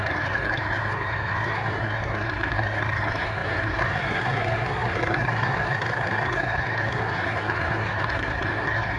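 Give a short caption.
2019 Suzuki V-Strom 650's 645 cc V-twin engine running steadily while the motorcycle rides along at a constant pace, heard close up from the front crash bar.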